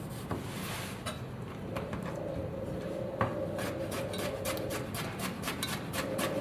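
Chef's knife slicing a pickled cucumber on a plastic cutting board: sharp taps of the blade on the board, a few at first, then a quicker steady run of about three chops a second as the pickle is cut into pieces.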